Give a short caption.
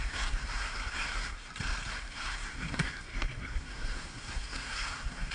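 Skis sliding and scraping over packed snow on a groomed piste: a steady hiss that swells and fades with the turns, with occasional short knocks.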